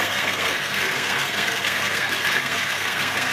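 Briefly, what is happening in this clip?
Bobbin braiding machine running steadily, its spool carriers circling the deck as it braids silk cord.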